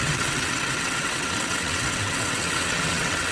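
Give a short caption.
Machinery of an automated multi-storey car park running as its steel lift and pallet gear move.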